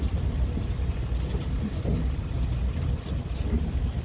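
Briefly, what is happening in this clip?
Outdoor city ambience.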